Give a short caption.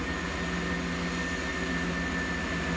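Diesel multiple-unit passenger trains running along the station tracks.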